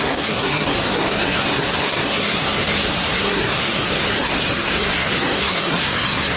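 Steady rush of water flowing through a shallow stone channel and spilling over a low ledge, an even, unbroken noise.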